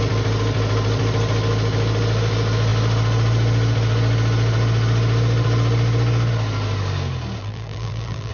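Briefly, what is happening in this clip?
Old Komatsu bulldozer's diesel engine running steadily.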